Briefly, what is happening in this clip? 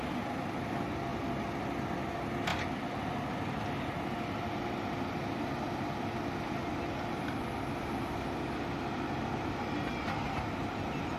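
JCB backhoe loader's diesel engine running steadily as the backhoe arm digs soil.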